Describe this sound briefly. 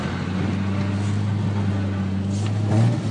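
BMW E36 Compact engine revving hard, heard from inside the cabin.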